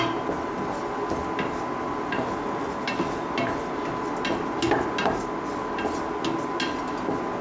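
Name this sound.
spatula on pan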